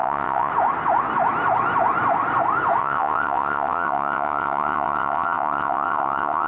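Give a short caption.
Fire engine siren sounding continuously in a fast yelp.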